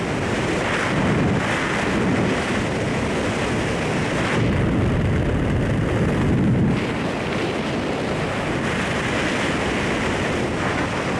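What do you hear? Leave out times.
Wind rushing steadily over a body-mounted camera's microphone during a parachute descent, swelling into louder gusts several times.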